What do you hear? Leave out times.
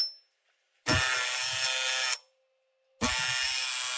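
Pneumatic dot peen marking machine stylus hammering into a metal tube.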